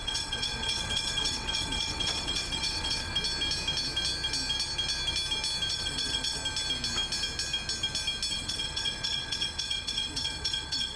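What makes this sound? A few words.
level crossing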